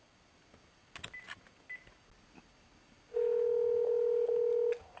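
Telephone line sounds as a hung-up call is redialed: a few clicks and two short beeps, then a steady ringback tone for about a second and a half that cuts off when the call is answered.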